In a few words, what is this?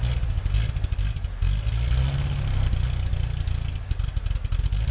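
truck engine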